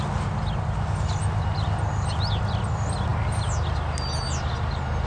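Small birds chirping again and again, short high calls scattered throughout, over a steady low hum.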